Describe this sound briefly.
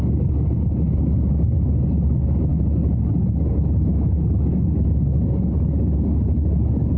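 Steady, deep roar of an Airbus A321's jet engines and rushing air, heard inside the passenger cabin shortly after takeoff.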